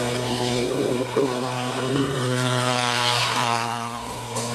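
Goosky RS4 electric RC helicopter flying aerobatics: a steady whine from the motor and rotors that swells and bends in pitch around the middle.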